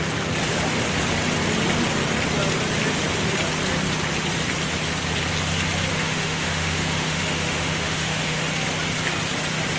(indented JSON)
{
  "title": "W 40th St, New York, NY, USA - Josephine Shaw Lowell Memorial Fountain",
  "date": "2022-04-01 16:40:00",
  "description": "Sounds of water and kids running around the Josephine Shaw Lowell Memorial Fountain, Bryant Park.",
  "latitude": "40.75",
  "longitude": "-73.98",
  "altitude": "25",
  "timezone": "America/New_York"
}